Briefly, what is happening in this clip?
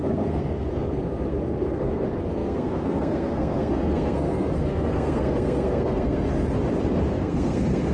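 Double-stack intermodal freight train rolling across a steel trestle: a steady rumble and clatter of wheels on rail.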